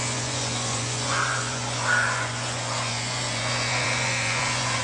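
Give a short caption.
Cordless electric pet clippers running with a steady hum while shaving through a heavily matted cat's coat.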